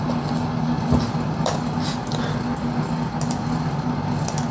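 Scattered keystrokes on a computer keyboard, a few faint taps with two clearer clicks about a second and one and a half seconds in, over a steady low hum.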